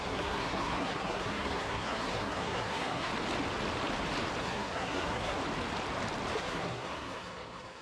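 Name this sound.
stream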